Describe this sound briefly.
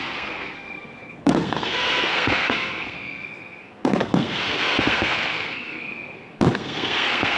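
Aerial firework shells bursting.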